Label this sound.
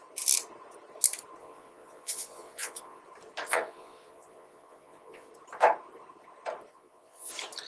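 cable tie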